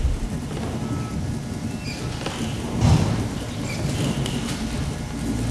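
Room noise picked up by a podium microphone in a meeting chamber: a low rumble with scattered rustles and soft bumps, and a louder bump about two and a half seconds in.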